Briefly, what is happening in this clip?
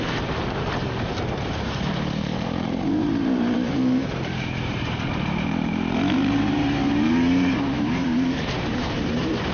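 Husqvarna enduro motorcycle engine under hard riding, its pitch climbing and dropping again and again as the throttle is opened and closed.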